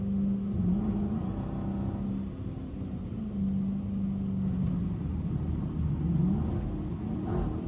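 Dodge Challenger R/T's 5.7-litre Hemi V8 cruising at highway speed, heard from inside the cabin as a steady low drone over road noise from the wet pavement. The engine note dips and recovers briefly about two-thirds of the way through.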